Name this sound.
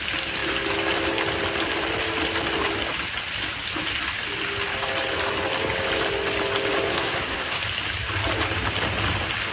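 train horn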